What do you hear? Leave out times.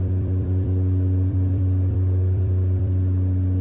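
Airliner engines heard from inside the cabin in flight.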